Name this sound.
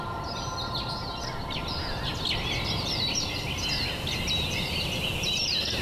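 birds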